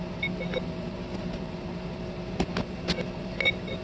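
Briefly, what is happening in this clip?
A steel putty knife clinking lightly against a glass jar a few times, with short ringing pings, over a steady low hum.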